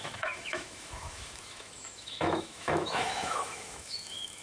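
Light clicks, then two louder short knocks about half a second apart, as a wooden cutting board and utensils are handled at a grill; faint bird chirps near the end.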